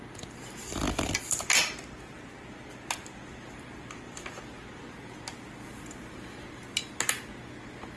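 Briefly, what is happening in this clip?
Handling noise from a metal USB-C docking station and its cables being picked up and moved about: scattered clicks and rustles.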